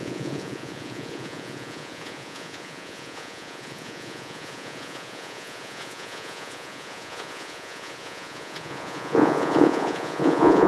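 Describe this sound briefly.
Steady rain with thunder.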